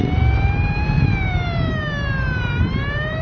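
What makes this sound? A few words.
siren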